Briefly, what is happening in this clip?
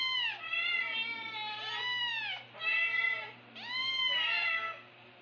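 A kitten crying.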